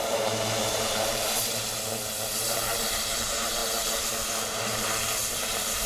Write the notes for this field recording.
man washing a roof of a detached house with a power washer. bit wind distortion around 1:45. (sony d50)